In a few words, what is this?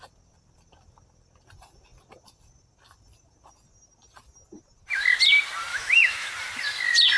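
bird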